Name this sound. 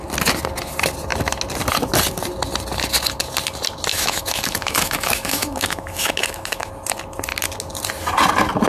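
paper leaflet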